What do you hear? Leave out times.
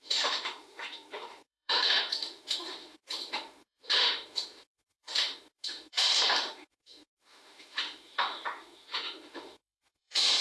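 Plastic ice cube tray being handled and ice cubes knocked loose: a long run of short, sharp cracks and clatters at irregular intervals.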